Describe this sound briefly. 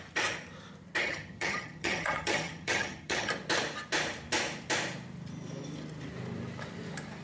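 Socket wrench working the 8 mm bolts on a Jawa motorcycle's engine side cover.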